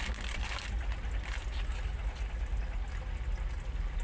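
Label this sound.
plastic bag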